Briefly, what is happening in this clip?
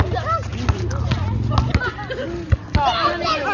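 Scattered voices of volleyball players calling out across an outdoor court. A vehicle passes early on.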